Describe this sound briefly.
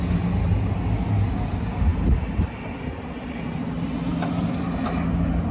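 Road traffic.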